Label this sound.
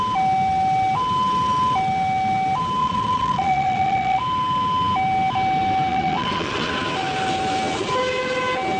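level crossing alarm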